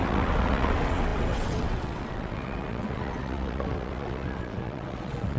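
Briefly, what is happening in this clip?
Wind buffeting the microphone over a steady outdoor hum.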